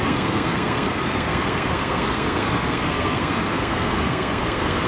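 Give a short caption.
Steady ocean surf, a constant roar of breaking waves with no distinct single crash.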